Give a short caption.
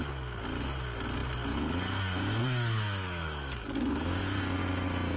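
KTM dirt bike engine revving up and down as the bike crawls and climbs over rough trail, its pitch dropping and climbing again.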